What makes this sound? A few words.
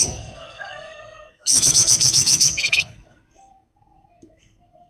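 songbird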